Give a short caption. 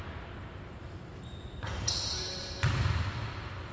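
A basketball thudding on a hardwood gym court and off the hoop, about four separate booming impacts at uneven intervals, each echoing around the large hall.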